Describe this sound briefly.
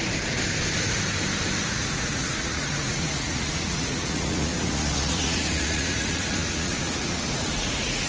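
Steady outdoor hiss of rain and wind, swelling and easing several times.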